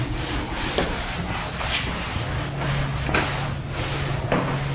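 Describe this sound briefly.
Irregular scratchy writing strokes.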